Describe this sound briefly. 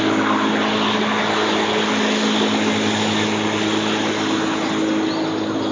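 Walk-behind lawn mower running with a steady motor hum while it cuts grass, easing off slightly as it moves away.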